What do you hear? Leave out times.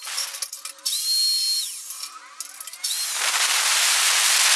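Angle grinder with a diamond disc cutting chases into a brick wall: a harsh grinding hiss that starts and stops abruptly many times, with a faint motor whine underneath.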